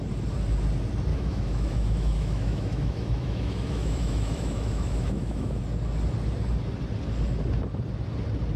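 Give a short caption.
Mitsubishi Canter truck driving, heard from inside the cab: a steady low engine rumble mixed with road and wind noise.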